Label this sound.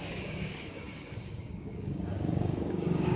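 scooter engine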